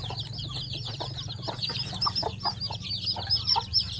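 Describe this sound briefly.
A brood of week-old chicks peeping constantly, a dense chorus of short high cheeps.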